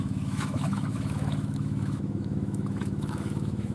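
A low engine drone runs steadily, the loudest sound, while water splashes and sloshes as manioc (cassava) roots are rubbed clean by hand in a basin of water.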